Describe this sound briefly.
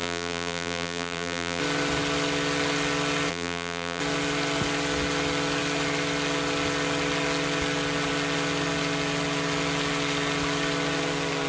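Viking 90 aircraft engine and propeller of a powered parachute running up during a static thrust test.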